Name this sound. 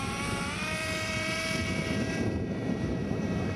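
model airplane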